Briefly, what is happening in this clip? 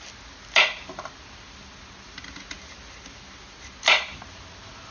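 Kitchen knife chopping through carrot onto a bamboo cutting board.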